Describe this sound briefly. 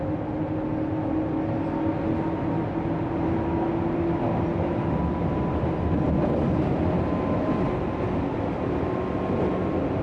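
Traction motors of a JR East 205-series electric train, MT61 motors with external cooling fans, running under the floor of the motor car. Their whine climbs slowly in pitch as the train gathers speed, over the rumble of the wheels.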